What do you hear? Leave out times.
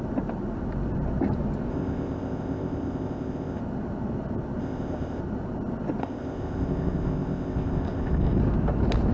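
Car heard from inside its cabin, first running slowly and waiting with a low steady rumble.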